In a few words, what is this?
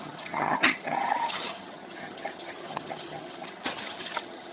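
dog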